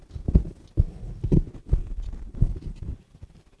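Irregular soft thumps and knocks on a work table, about six in the first three seconds, as a hand handles things on the table and presses the glued rice paper down.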